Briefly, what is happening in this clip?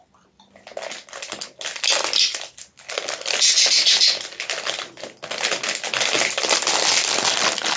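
Thin plastic food bag crinkling as it is handled.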